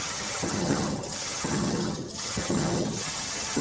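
Loud, dense crackling and rushing from a burning falla and the fireworks going off on it. The noise is continuous, with short lulls about a second and two seconds in.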